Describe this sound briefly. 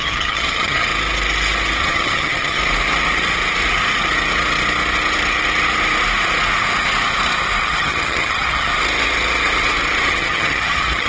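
Racing go-kart engine heard from an onboard camera, its pitch rising and falling as the kart accelerates and lifts through the corners, over a steady low rumble.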